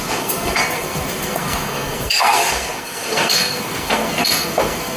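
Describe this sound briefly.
Tableware knocking and clinking: chopsticks and a soup bowl handled at a meal, with a few scattered sharp knocks.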